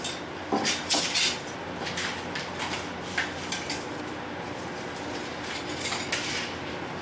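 Metal palette knives clinking and clattering as they are handled and set down on a plastic palette board. A quick cluster of sharp clinks comes about half a second in, then scattered lighter clicks, and a couple more near the end.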